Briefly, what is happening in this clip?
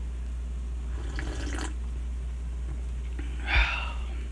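A person sipping pine-needle tea from a mug.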